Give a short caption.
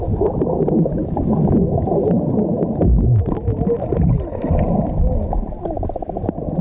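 Muffled water gurgling and sloshing, dull and low with little high sound and many small knocks, as heard from a camera underwater.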